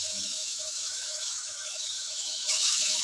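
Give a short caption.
Raw-banana and potato kofta balls deep-frying in hot mustard oil in a kadai.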